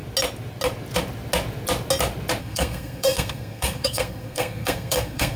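Red plastic chopper tool striking through canned sliced beets onto the bottom of a stainless steel pot: sharp knocks about three a second, each with a short ring from the pot, stopping about five seconds in.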